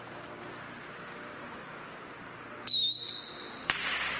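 Panda mini rocket taking off with a shrill whistle that dips slightly and then holds for about a second, about three seconds in. A sharp bang follows about a second later as its charge explodes, with a fading echo through the forest.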